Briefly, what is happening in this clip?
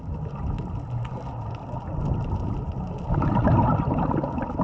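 Scuba breathing heard underwater.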